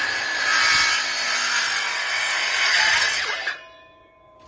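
Circular saw cutting through the wood of a fallen tree, loud and continuous, stopping abruptly about three and a half seconds in.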